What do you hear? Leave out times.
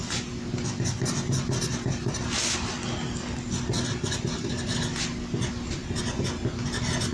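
Pencil writing on paper: faint, irregular scratching strokes and light taps as figures are written out, a few strokes louder than the rest. A low steady hum runs underneath.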